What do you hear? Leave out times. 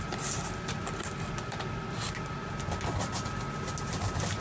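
A cardboard shipping box being unsealed by hand: packing tape tearing and peeling away.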